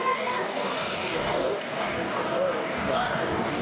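Crowd of spectators, many voices shouting and talking over one another at a steady, fairly loud level.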